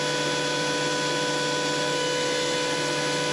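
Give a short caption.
CNC machining-centre spindle spinning up.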